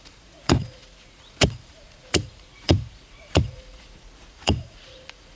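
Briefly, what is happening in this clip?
Hatchet chopping wood on a stump.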